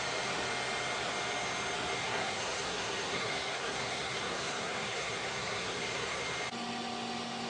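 Steady fan-like whirring with a faint whistle that comes and goes. About six and a half seconds in it changes abruptly to a slightly quieter whirr with a steady low hum.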